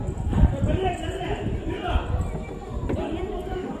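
Indistinct voices of people talking, with irregular low thumps throughout.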